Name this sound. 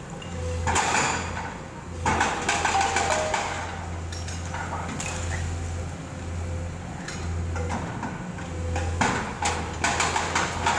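hydraulic breaker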